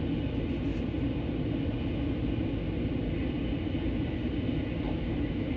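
Cabin noise of a Taiwan High Speed Rail 700T train running at speed: a steady rumble and rush of wheels and air, heard from inside the passenger car.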